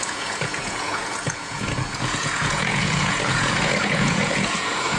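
Electric hand mixer running steadily, its twin beaters whisking two raw eggs in a plastic bowl: motor whir with the liquid egg splashing and the beaters ticking against the bowl.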